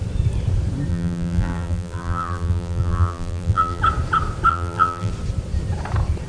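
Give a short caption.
Turkey yelping: a few scattered notes.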